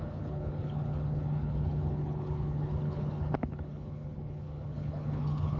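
Water pouring from a fountain spout into a stone pool, over a steady low hum. A single sharp click a little before three and a half seconds in.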